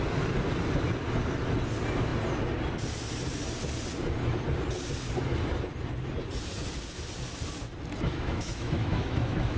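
NJ Transit passenger coaches passing at speed: a steady rolling noise of steel wheels on rail with a low rumble, and stretches of high hiss that come and go.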